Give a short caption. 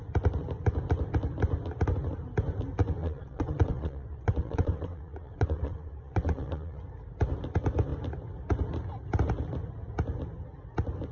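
Fireworks display.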